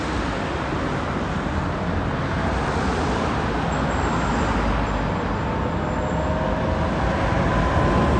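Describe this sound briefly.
City street and tram traffic noise.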